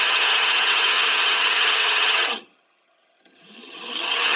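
Two hoverboard hub-motor wheels, driven from a single controller at full throttle, spinning with a loud steady whirring. About two and a half seconds in the sound cuts out suddenly for under a second, then builds back up with a rising whine as the motors spin up again.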